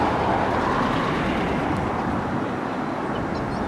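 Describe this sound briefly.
Road traffic.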